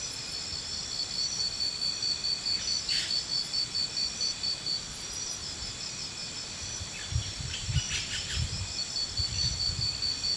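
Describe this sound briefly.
Insects calling.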